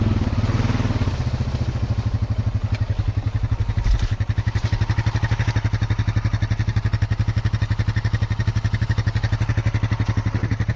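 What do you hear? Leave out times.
Honda Rancher 420 ATV's single-cylinder four-stroke engine running while the quad drives through grass and mud.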